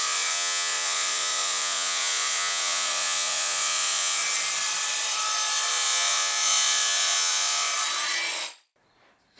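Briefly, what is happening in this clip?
Handheld circular saw ripping a long length of MDF.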